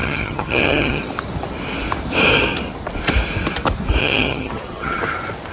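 A person breathing hard, quick puffs in and out about once a second, from the effort of climbing a steep rocky mountain trail.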